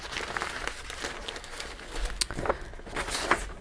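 Sheets of paper rustling and crinkling as they are handled and laid on a pile, with scattered short crackles.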